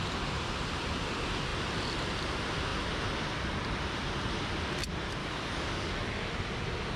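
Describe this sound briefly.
Steady, even roar of the Stuibenfall waterfall's falling water, with a couple of sharp clicks.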